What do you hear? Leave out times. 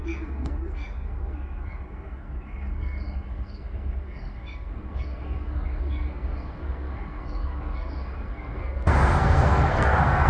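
Birds calling and chirping over a low steady wind rumble.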